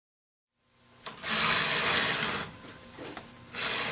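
Silence, then two bursts of a rapid rasping, rattling mechanical sound, each about a second and a half long.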